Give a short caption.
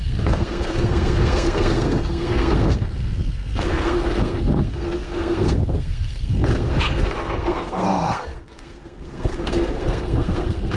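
Octane One Void hardtail dirt jump bike ridden fast down a dirt jump line: tyres rumbling on packed dirt and wind buffeting the mic, with a faint steady hum that comes and goes.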